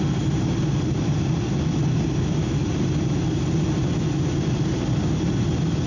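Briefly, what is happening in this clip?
Cabin noise inside a Boeing 757-200 climbing after take-off: a steady low rumble from the jet engines and the airflow over the fuselage, with a faint steady high whine above it.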